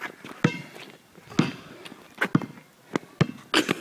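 A basketball bouncing on an asphalt court as it is dribbled: a string of sharp thumps at uneven spacing, about one a second at first and quicker near the end.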